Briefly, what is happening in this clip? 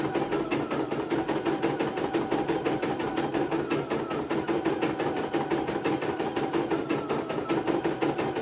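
CNY E900 computerised embroidery machine stitching a design: the needle strokes come in a rapid, steady, even rhythm with the hum of the machine's motor under them.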